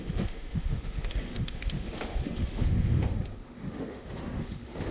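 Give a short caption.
Wind buffeting the microphone of a mountain bike's handlebar-mounted camera as the bike rolls fast over a dirt trail, with tyre noise and frequent short clicks and rattles from the bike over bumps.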